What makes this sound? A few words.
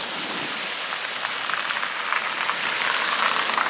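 car tyres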